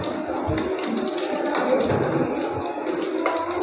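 Bitter gourds (karela) deep-frying in hot oil in a metal wok: a steady sizzle full of small crackles. A metal spoon clinks sharply against the pan once, a little under two seconds in.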